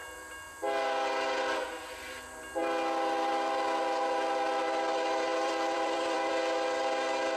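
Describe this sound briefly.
Diesel locomotive multi-chime air horn blowing the grade-crossing signal: two long blasts, a short one.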